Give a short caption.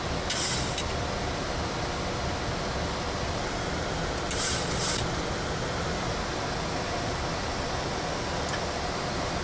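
Steady cockpit noise of a Boeing 737 NG climbing at climb thrust: an even rush of air and air-conditioning flow with a faint engine hum beneath.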